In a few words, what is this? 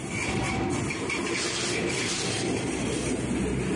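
train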